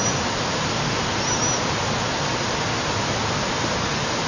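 Steady rush of water pouring over a river weir, an even unbroken noise. A faint thin high whistle sounds briefly at the start and again about one and a half seconds in.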